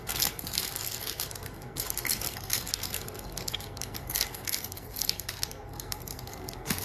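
Crinkly, glittery pink plastic toy wrappers being crumpled and torn open by hand, in irregular bursts of rustling, louder about half a second in, around two and a half seconds in and near the end.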